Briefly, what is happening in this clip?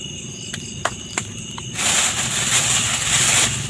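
Crickets chirring steadily.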